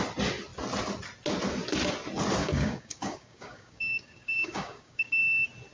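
Rustling and clicks of multimeter probe leads being handled, then the meter's continuity buzzer sounding a steady high beep three times in the last few seconds, broken up as the probes make and lose contact with the fuse. The beep means the fuse conducts: it is intact.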